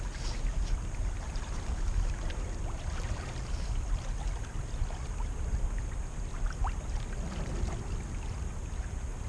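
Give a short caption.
Water lapping and trickling softly along the hull of a Neptun 22 sailboat drifting in very light wind, over a low, steady rumble of wind on the microphone.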